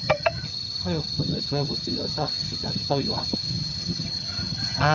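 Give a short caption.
A steady, high-pitched insect drone runs under a conversation between men.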